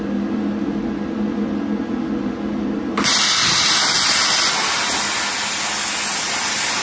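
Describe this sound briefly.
A steady low hum.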